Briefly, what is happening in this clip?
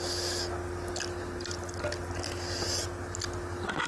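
Close-up eating sounds of a person eating meatball soup with glass noodles: chewing and wet mouth noises, small clicks of a wooden spoon against a ceramic bowl, and two short hissing breaths drawn in against the chilli heat.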